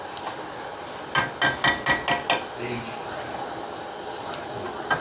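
A metal utensil clinking sharply against a saucepan six times in quick succession, about five a second, then a faint knock or two near the end.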